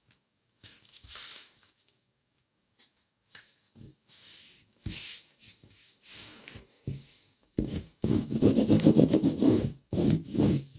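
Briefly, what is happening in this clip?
Sheet of paper rustling and rubbing under the hands as it is folded and creased.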